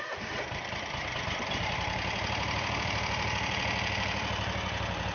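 Kawasaki FX801 V-twin engine of a Kubota zero-turn mower cranking with the choke on and catching within about half a second. It then settles into a steady low idle with an even beat.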